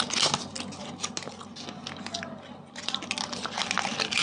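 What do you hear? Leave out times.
Crinkly plastic wrappers of military dry-ration bars rustling and crackling as they are handled, in two long spells.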